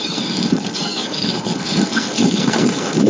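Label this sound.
gravel crunching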